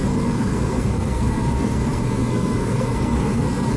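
A car's starter motor cranking the engine steadily without it firing, the engine computer unplugged so there is no fuel or spark.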